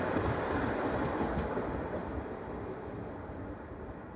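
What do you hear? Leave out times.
Irish Rail 8100 class DART electric multiple unit approaching and passing close by. A falling whine sounds over a rising rumble as it nears.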